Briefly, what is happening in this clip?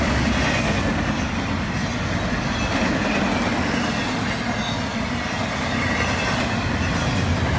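Loaded double-stack intermodal well cars rolling past close by: a steady, loud noise of steel wheels running on the rails, with clacks of the wheels over the track.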